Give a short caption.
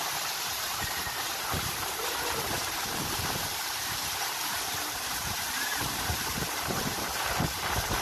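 Water jets spraying onto the fibreglass bowl of a water slide, a steady rain-like hiss.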